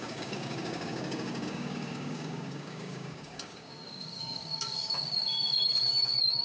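Cooking at a flat iron griddle: a metal spatula clicks against the hot plate twice about halfway in, while a thin steady high-pitched whine sets in and holds.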